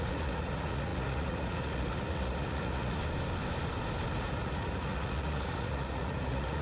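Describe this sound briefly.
Motorcycle cruising at a steady speed: a constant engine drone mixed with wind noise, unchanging throughout.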